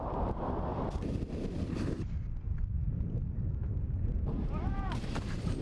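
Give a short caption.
Heavy wind buffeting on a skiing action camera's microphone at speed, with skis hissing and scraping on snow.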